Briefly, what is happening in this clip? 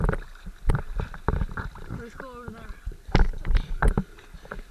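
Lake water splashing and lapping against a camera held at the surface by a swimmer, with irregular knocks and splashes.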